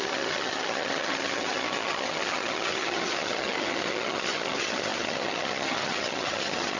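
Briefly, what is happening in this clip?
A long freight train of hopper wagons rolling past close by, steel wheels clattering over the rail joints in a dense, continuous rhythm.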